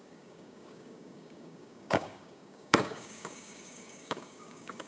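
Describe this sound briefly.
A football being kicked.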